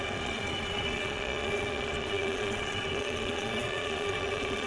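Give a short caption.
Two sharp knocks.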